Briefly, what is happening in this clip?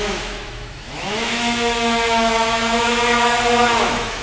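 Geared Speed 400 electric motor of a radio-controlled hovercraft, whining as it spins the propeller. The throttle is opened and closed in repeated spurts, the pitch rising at each start and sliding down as it lets off.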